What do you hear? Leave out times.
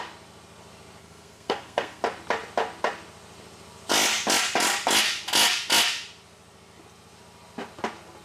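Workshop tool sounds from aluminium frame assembly: clusters of sharp taps and knocks, broken by short loud bursts of noise.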